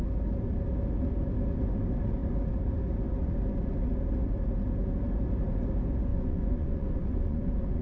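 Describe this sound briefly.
Steady cabin noise of an Airbus A320neo under way, heard inside the cabin from a window seat: the Pratt & Whitney PW1127G geared turbofans and rushing air make an even, loud rumble with a few steady tones over it, unchanging throughout.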